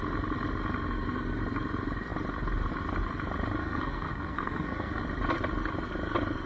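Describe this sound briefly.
Hawk 250 DLX dirt bike's single-cylinder four-stroke engine running steadily under way on a rocky trail.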